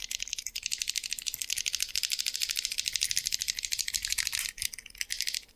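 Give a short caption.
A plastic Fidget Cube worked right at the microphone: rapid, fine clicking and rattling from its small moving parts.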